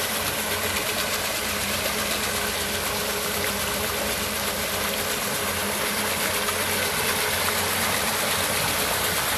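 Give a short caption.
Solar-powered paddlewheel aerator running steadily: its eight-blade paddlewheels churn and splash the pond water, over a faint steady hum from the brushless DC motor drive.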